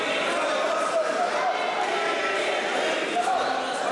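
Many voices chattering at once, indistinct and echoing in a large sports hall.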